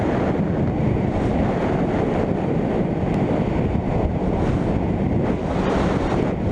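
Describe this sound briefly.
Personal watercraft running steadily at speed: heavy wind rumble on the microphone over the rush of water and the engine's drone, with no change in pace.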